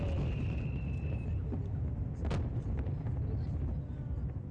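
Aerial fireworks booming over a continuous low rumble, with one sharp bang about two and a half seconds in. A high whistle fades out in the first second and a half.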